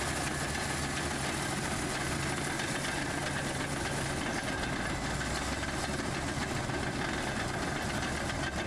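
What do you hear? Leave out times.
Caterpillar D6H crawler dozer's six-cylinder diesel engine running steadily as the machine drives on its steel tracks, with the clatter of the tracks over the engine.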